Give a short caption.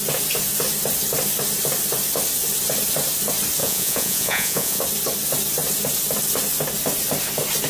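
A hand stirring and rubbing rice grains in a plastic bowl.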